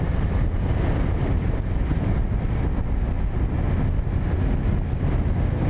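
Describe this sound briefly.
Cruiser motorcycle riding at road speed: a steady engine drone under heavy wind rush on the microphone.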